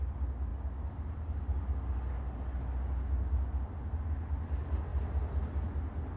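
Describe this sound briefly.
Three GE diesel-electric freight locomotives, a C40-8W leading two AC44CWs, pulling away at the head of an intermodal train, their diesel engines working under load with a deep, steady drone.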